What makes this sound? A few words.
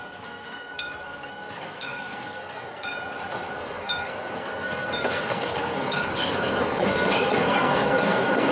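diesel train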